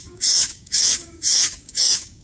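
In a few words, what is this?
grooming tool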